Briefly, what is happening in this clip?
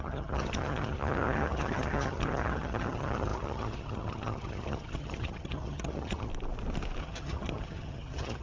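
Wind noise on the microphone and the tyres of a mountain bike rolling fast over a wet gravel trail, with frequent rattles and knocks from the bike over bumps.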